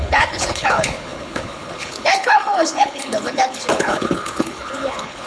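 Children talking, with a single sharp click about three and a half seconds in from a plastic Beyblade top being handled and snapped together.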